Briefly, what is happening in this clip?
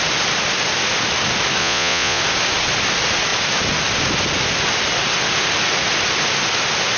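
Steady rushing hiss of water pouring and churning over a ledge, like a small waterfall.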